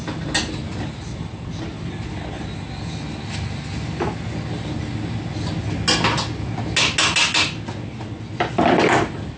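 Metal parts and hand tools clinking and knocking as they are handled on a workbench, with a quick run of sharp clicks about five and a half to seven and a half seconds in and a longer scraping rattle near the end, over a steady low hum.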